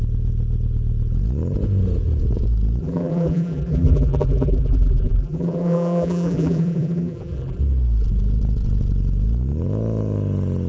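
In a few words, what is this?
car exhaust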